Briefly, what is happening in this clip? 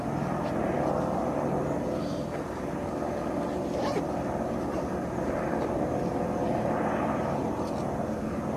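Small helicopter in flight, a steady drone of engine and rotor.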